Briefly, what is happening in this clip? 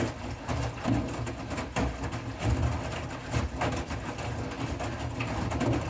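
Front-loading washing machine in its wash cycle.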